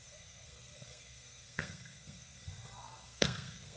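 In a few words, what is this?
baseball glove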